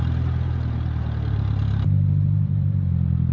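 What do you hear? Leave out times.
Massey Ferguson 35 tractor engine running steadily under load while plowing sod. Its pitch changes abruptly a few times.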